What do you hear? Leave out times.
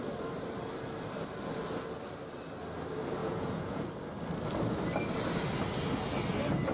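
Bus engine running as the bus pulls into the stand.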